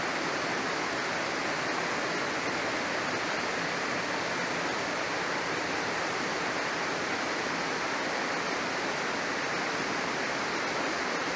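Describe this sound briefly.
Steady, even rush of a mountain stream running through a rocky gorge.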